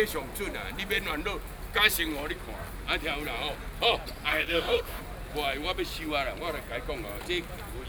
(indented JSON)
{
  "title": "Wanhua District, Taipei city, Taiwan - The crowd discuss Lotto number",
  "date": "2012-11-10 15:32:00",
  "latitude": "25.04",
  "longitude": "121.50",
  "altitude": "9",
  "timezone": "Asia/Taipei"
}